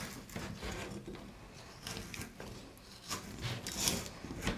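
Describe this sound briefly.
Carving knife cutting chips from a wooden block by hand.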